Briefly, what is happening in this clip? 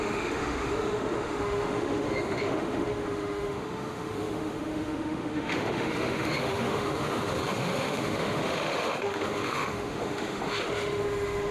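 Hydraulic excavator engines running steadily during trench digging.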